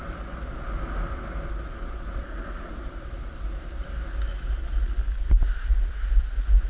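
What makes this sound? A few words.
wind noise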